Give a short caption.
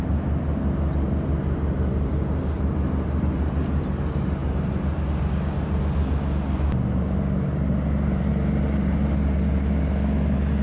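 Small harbour tug's diesel engine running steadily under way, a low drone with steady hum tones, over the rush of its bow wave and wake.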